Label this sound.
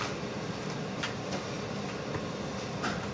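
kitchen ambience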